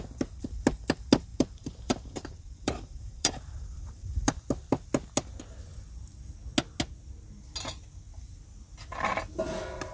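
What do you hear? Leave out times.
Hand chopping on a board.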